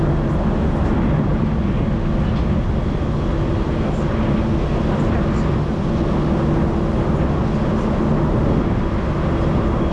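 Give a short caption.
Passenger ferry's engines running steadily, heard from on board: a constant low drone with several steady hum tones under a wash of noise.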